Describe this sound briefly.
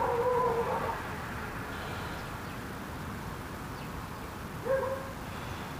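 An animal calling.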